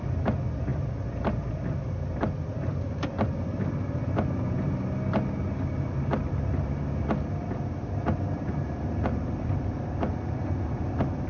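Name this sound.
machine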